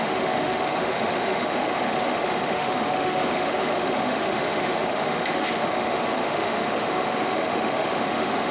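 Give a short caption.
A steady mechanical hum.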